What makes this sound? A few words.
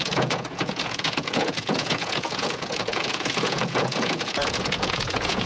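hail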